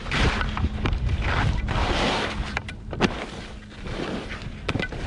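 Skis scraping and carving over packed, bumpy snow, the hiss surging with each turn about once a second, with wind buffeting the body-mounted camera's microphone as a steady low rumble. A few sharp clicks and knocks sit among the turns.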